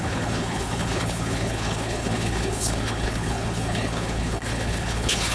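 Rally car's engine idling steadily at low speed, heard from inside the cabin, with two brief clicks.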